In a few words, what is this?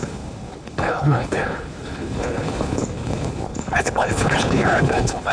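whispering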